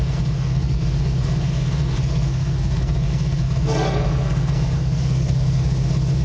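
Norfolk Southern SD70ACe locomotive's air horn: a short toot about halfway through, then a long blast starting near the end, over a steady low rumble.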